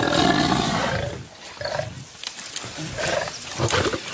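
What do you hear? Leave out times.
African buffalo cow bellowing in distress while lions hold her down by the throat.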